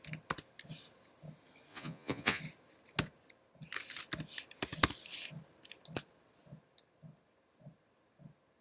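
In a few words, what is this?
keyboard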